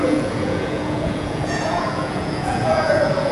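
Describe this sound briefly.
Rotary kiln turning: its steel riding ring rolls on the support rollers with a steady low hum and intermittent metal-on-metal squealing tones.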